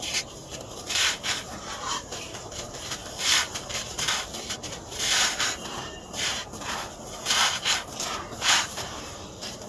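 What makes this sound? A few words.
sand crumbling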